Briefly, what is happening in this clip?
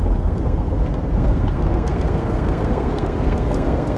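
Large fire burning: a steady low rushing noise with scattered small crackles.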